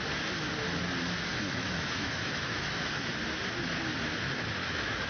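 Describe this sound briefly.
Waterfall in heavy flow, a large volume of water pouring down a rocky chute and crashing onto rocks.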